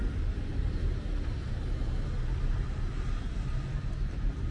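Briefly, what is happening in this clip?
City street traffic noise, a steady low rumble of car engines and tyres.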